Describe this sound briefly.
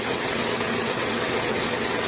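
Steady, even running noise of a line of waste-clothing tearing and opening machines, whose fans blow the torn fibre through overhead steel ducts, with no distinct knocks or changes.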